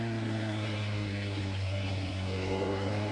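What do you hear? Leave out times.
Ducati Panigale V4's V4 engine running through an Akrapovic GP exhaust while riding.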